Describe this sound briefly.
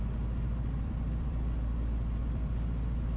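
1932 Ford Model B's four-cylinder engine running steadily under way, heard from inside the cab along with road noise.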